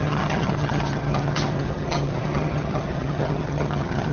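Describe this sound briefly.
Kittens lapping water from a kitchen sink faucet: faint, rapid ticks.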